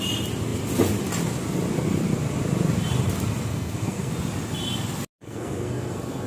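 Urban street traffic: vehicle engines and tyres running as a steady hum, with short faint horn toots about three seconds and five seconds in. The sound cuts out completely for a moment just after five seconds.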